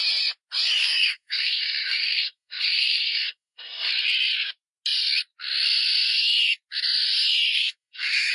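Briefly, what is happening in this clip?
Chồn đèn (mongoose) calls played as a hunting lure.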